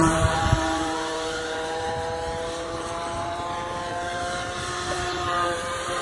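Electric motor and propeller of a QQ Extra 300 RC aerobatic plane running on a 3-cell battery: a steady, pitched buzzing drone. It is loudest at the start as the plane passes overhead, fades as the plane flies off, and grows louder again near the end.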